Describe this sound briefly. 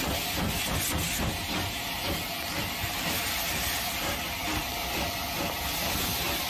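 Steam locomotive hauling a train, heard from a carriage window: exhaust beats over a constant hiss of steam, with steam released low beside the track from the cylinder drain cocks.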